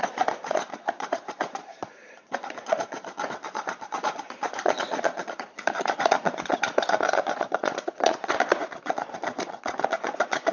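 A block of parmesan scraped back and forth over a handheld grater in quick rasping strokes, with short breaks about two and six seconds in.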